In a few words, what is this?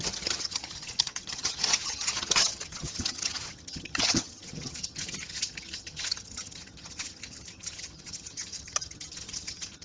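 snack wrapper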